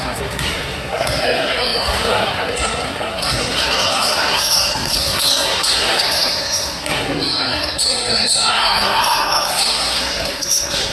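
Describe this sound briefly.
Basketball game in a large echoing sports hall: a ball bouncing on the wooden court as players dribble, with players' voices calling out over the hall's steady din.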